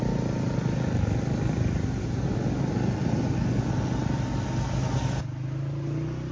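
Motorcycle engine running while riding on a rain-soaked road, with the rush of wind and wet tyres over it. About five and a half seconds in, the hiss drops away and a steadier engine hum remains.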